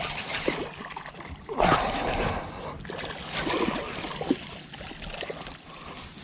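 A hooked fish splashing at the water's surface as it is reeled in to the bank. The biggest splash comes about two seconds in, with smaller splashes after it.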